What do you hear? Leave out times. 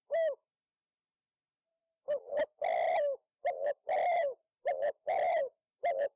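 Spotted dove cooing, a lure-call recording: short phrases of a few low coos separated by silent pauses.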